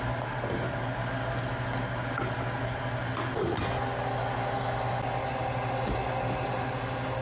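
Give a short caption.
Cooking sounds from a pot of chicken stew on a gas stove: a wooden spoon stirring potatoes and carrots, with a few sharp knocks of the spoon against the pot, over a steady low mechanical hum.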